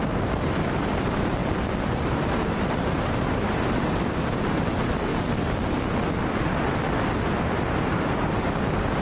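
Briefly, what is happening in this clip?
Single-engine light aircraft in cruise: the propeller engine's drone mixed with heavy wind rush on an exposed microphone, as a steady, unbroken noise.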